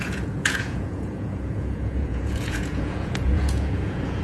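A few faint rustles and light clicks as dry toasted bread croutons are picked by hand from a small bowl and dropped onto bowls of soup, over a steady low hum.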